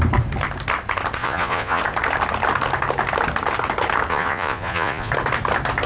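Applause from a small crowd: a dense patter of single hand claps, with a low thump just at the start.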